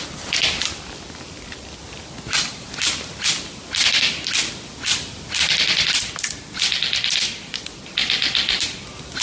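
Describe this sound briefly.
Airsoft guns firing back and forth.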